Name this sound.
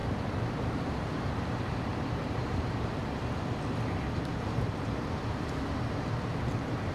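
fire engine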